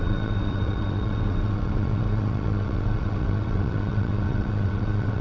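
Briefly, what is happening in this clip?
Piper Meridian M500's Pratt & Whitney PT6A turboprop being dry-motored by its starter, with fuel and ignition off, to flush heat out of the hot engine.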